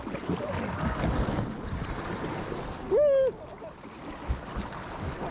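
River water rushing and splashing around an inflatable kayak, with wind noise on the microphone. A brief vocal exclamation about three seconds in, and the sound drops off abruptly near the end.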